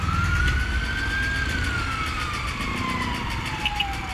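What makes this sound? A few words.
siren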